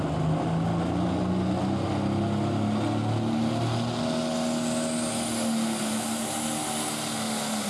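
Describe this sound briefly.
Case IH Light Pro pulling tractor's engine at full throttle under load.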